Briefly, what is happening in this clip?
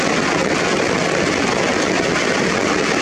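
Steady rain falling on foliage: an even, unbroken hiss.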